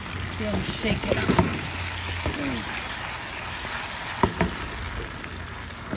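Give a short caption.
Seasoned hassa (armored catfish) sizzling steadily as it fries in an aluminium pot.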